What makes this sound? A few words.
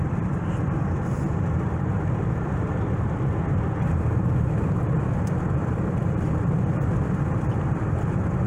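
car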